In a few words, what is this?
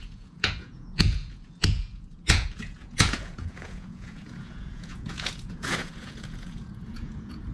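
hammer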